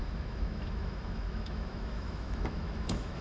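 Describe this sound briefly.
Socket ratchet clicking and tools knocking against metal while a truck seat is being unbolted from its floor track.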